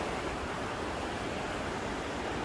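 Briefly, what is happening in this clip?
Swollen river in fast flow, rushing water making a steady, dense noise that slowly fades.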